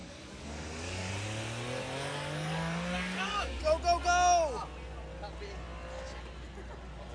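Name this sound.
car engine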